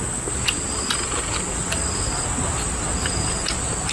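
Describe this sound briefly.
Insects drone steadily on one high note.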